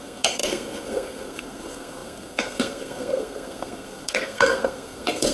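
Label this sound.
spatula on pot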